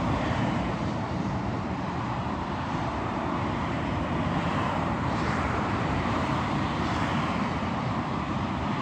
Soundscapes > Urban
Traffic from bridge highway A27 afternoon HZA
iPhone 16 stereo recording of cars passing beneath a bridge/viaduct. Lots of cars, afternoon.
road, traffic, highway, cars